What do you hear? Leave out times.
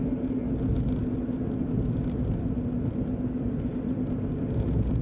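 Steady drone of a car's engine and tyres heard from inside the cabin while driving at an even speed, with a constant low hum running throughout.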